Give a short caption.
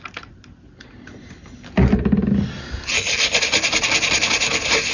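White toothbrush scrubbing a small fibre eyelet board from a tube amp, wet with cleaner: a fast, steady, scratchy brushing.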